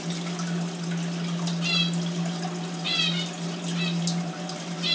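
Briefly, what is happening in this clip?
Aquarium water trickling steadily.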